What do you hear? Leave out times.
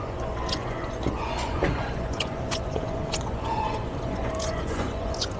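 A person chewing a mouthful of food, with small irregular mouth clicks and smacks.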